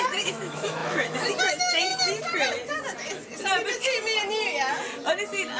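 Speech only: two women talking and laughing, with chatter in the room behind them.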